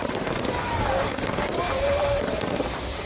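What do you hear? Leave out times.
Celebration fireworks popping and crackling: irregular sharp pops, some in quick clusters, growing gradually fainter. Shouts and cheers are mixed in.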